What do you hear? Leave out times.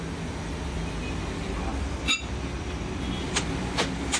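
Metal rings and parts clinking as they are handled.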